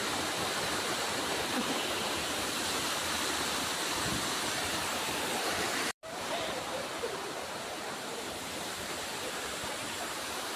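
Waterfall pouring into a rock pool: a steady rush of falling water that breaks off for an instant about five and a half seconds in.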